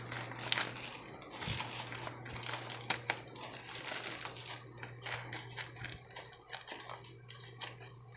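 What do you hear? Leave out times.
Plastic courier mailer bag crinkling and rustling as it is handled and cut open with small thread-snip scissors, with many irregular sharp clicks. A steady low hum runs underneath.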